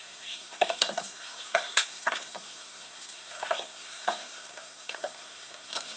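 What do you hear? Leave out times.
Scattered clicks and clanks of aluminium moka pot parts and hand tools being handled and set down on a wooden tabletop.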